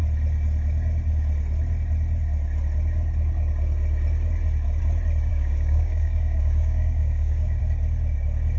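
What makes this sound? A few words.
truck engine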